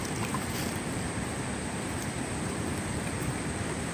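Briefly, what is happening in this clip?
Steady wash of river water and wind on the microphone, with faint splashing as a trammel net is hauled in by hand through the water.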